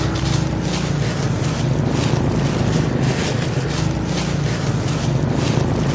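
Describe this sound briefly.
Small motor scooter's engine running steadily while riding along a road, with road and wind noise.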